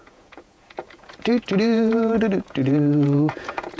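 A man's voice holding two long wordless notes, like a hum, the second lower in pitch. Before them come faint small clicks as a coaxial cable connector is handled.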